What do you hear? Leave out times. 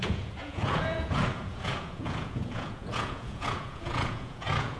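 Grey horse cantering on sand footing in an indoor riding hall.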